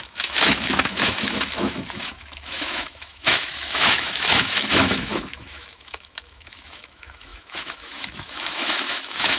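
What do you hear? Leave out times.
Plastic rubbish bags being handled and pushed down in an overfull wheelie bin, with irregular crinkling and crackling.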